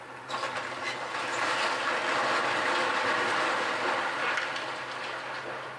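Concrete and debris crashing and clattering down as a tracked excavator pulls apart a concrete panel apartment block. The fall starts suddenly about half a second in, is loudest in the middle and dies away near the end, while the Volvo excavator's diesel engine runs steadily underneath.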